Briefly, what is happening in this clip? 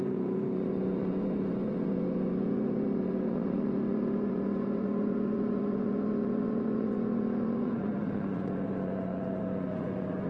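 Suzuki V-Strom 800DE's parallel-twin engine and exhaust running under way on the road.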